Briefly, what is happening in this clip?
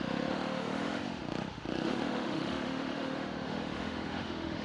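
Enduro dirt bike engine on a woods trail, revving up and dropping off again and again as the throttle is opened and closed, with a few sharp knocks from the bike over rough ground.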